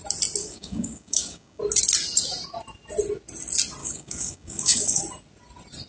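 Cloth rustling and brushing as the fabric is handled and shifted by hand, in short irregular swishes with a few light clicks.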